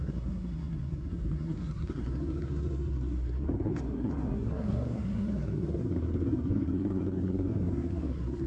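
Can-Am ATV engine running under throttle while wading through deep swamp water, revving up about halfway through, with water churning and splashing around the machine.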